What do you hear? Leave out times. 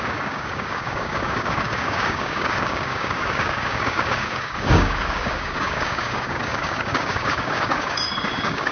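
Running noise of a moving passenger train heard from an open window of a coach.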